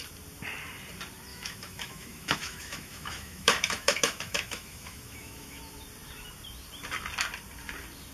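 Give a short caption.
Irregular sharp crackles and pops from the closed charcoal kettle grill as the chicken cooks, coming in scattered clusters over a faint steady background.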